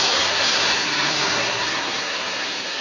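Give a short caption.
City street traffic.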